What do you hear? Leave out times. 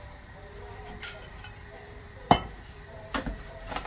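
Kitchenware clinking against a pan: a handful of sharp, separate clicks and knocks.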